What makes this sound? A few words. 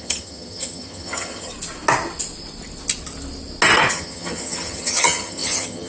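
cutlery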